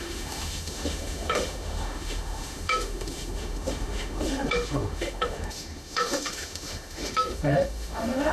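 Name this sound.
stirring pot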